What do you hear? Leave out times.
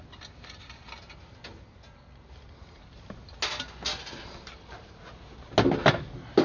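Clatter and knocks of engine parts being handled and lifted off the top of a race engine.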